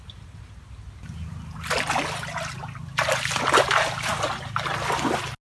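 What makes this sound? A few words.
water splashing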